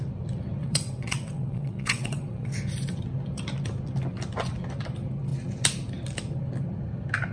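Scattered sharp clicks and snaps of crab-leg shell being cut with kitchen scissors and picked apart by hand, with a steady low hum underneath.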